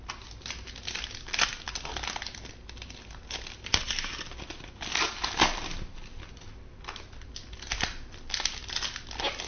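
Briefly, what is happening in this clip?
Foil wrappers of 2020 Panini Chronicles Baseball card packs crinkling and tearing as they are handled and ripped open by hand, in irregular crackly bursts with short pauses between.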